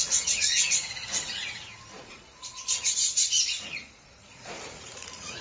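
A flock of lovebirds and budgerigars chirping in fast, high chattering runs, with wings flapping as the birds take off from the feeding dishes. The chatter comes in two bursts, one at the start and another about three seconds in.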